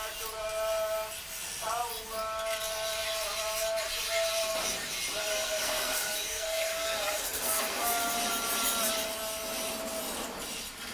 Rue LIB, Dakar, Senegal - metal workshop 2